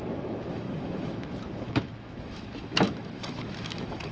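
Steady wind buffeting the microphone on an open boat, with two sharp knocks about two and three seconds in.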